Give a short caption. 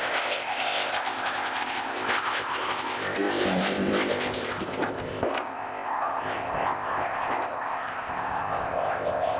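Dassault Rafale fighter jet's engines at display power as the jet manoeuvres overhead.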